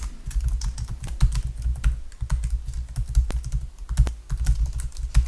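Fast typing on a computer keyboard: a quick, irregular run of key clicks, each with a soft low thud, as a line of code is typed.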